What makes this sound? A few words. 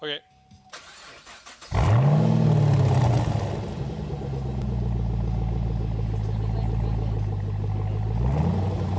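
car engine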